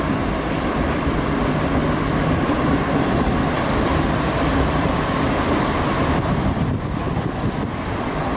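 A train running, a steady rumble with a low, even hum.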